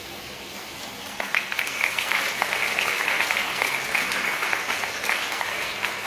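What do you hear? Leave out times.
Audience applauding.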